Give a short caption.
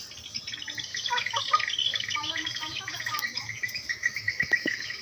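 Background birds chirping and insects trilling steadily.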